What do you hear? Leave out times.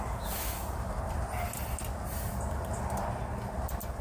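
Scattered sharp clicks from the Audi MMI control knob and buttons as they are turned and pressed to scroll through the service menu.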